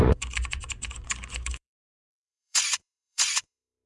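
Rapid computer-keyboard typing clicks over a low hum for about a second and a half, then dead silence broken by two short hissy bursts about half a second apart.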